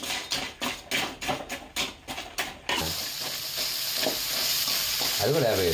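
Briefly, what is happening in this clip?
Boiled crab pieces sizzling as they fry in hot oil in a pan, stirred with a spoon that scrapes against the pan.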